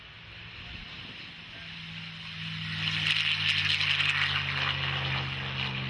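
P-51 Mustang's Packard Merlin V-12 at takeoff power during the take-off run and lift-off, growing steadily louder as it comes past. A steady engine drone builds about one and a half seconds in, and a loud rasping propeller-and-exhaust note joins it from about two and a half seconds in.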